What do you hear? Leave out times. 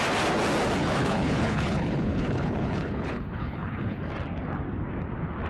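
Mirage-family delta-wing jet fighter taking off, its Atar turbojet running at full power.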